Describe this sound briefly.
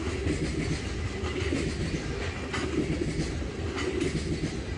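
Freight train tank cars rolling past close by: steel wheels clacking over rail joints in a steady rhythm over a heavy rumble.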